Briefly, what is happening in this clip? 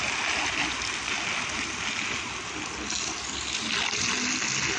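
A stream of water splashing steadily through the leaves of a young mango tree, a soft even hiss and patter.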